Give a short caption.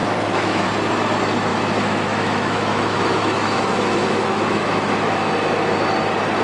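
Dynapac cold milling machine working: a steady, loud diesel engine hum under the grinding rumble of the cutting drum eating asphalt, with millings pouring off the conveyor into a side-dump trailer.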